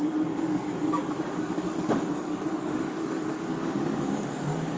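Heavy diesel dump trucks running close by, a steady engine drone, with one short sharp knock about two seconds in.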